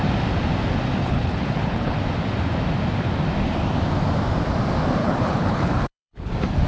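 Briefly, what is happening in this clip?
Wind buffeting the microphone over the steady wash of surf breaking on a beach.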